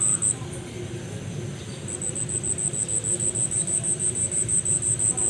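Insect chirping, high-pitched, in an even rhythm of about six chirps a second; it breaks off about half a second in and starts again about two seconds in.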